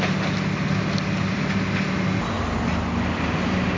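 Diesel engine of a demolition excavator running steadily under load, with a slight change in engine pitch a little past halfway.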